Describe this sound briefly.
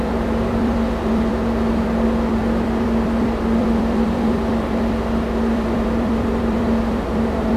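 A steady low hum on one pitch over an even background hiss, unchanging throughout, with no notes being struck.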